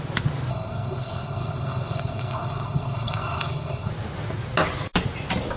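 A knife cutting raw chicken breast away from the carcass on a wooden chopping block: soft scraping and small clicks, with one sharp knock about four and a half seconds in.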